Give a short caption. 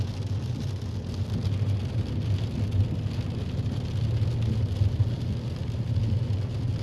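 Steady cabin noise of a car driving in rain: a low road and engine rumble with the hiss of tyres on a wet road and rain on the windscreen.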